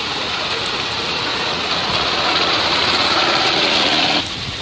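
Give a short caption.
Large truck engine running loud and rough, growing slightly louder.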